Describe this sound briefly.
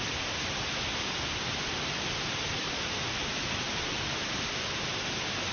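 Steady rushing of a waterfall, an even roar of water with no other sounds.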